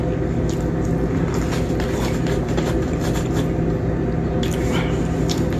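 A person chewing food, with soft mouth sounds and faint scattered clicks and scrapes of a fork against a paper plate, over a steady low hum.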